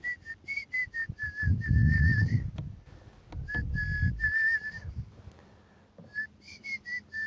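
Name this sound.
whistling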